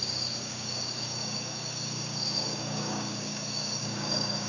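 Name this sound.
cricket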